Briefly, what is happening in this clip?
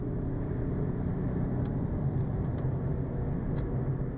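Nissan 370Z's 3.7-litre V6 cruising at a steady highway speed, heard from inside the cabin as an even engine drone over tyre and road noise.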